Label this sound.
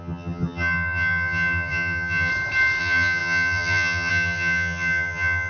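train bell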